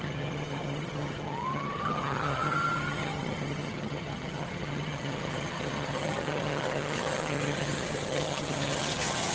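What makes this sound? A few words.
motorcycle engine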